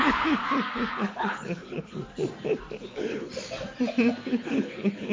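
People laughing in many short chuckling bursts, after a brief noisy outburst at the start.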